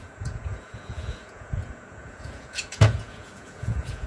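Workshop handling noise: light clicks and small knocks as a hydraulic cylinder part and a steel pick are handled, with one sharper knock about three seconds in.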